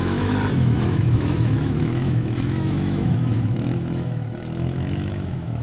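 Small youth ATV's engine running and being revved, its pitch rising and falling.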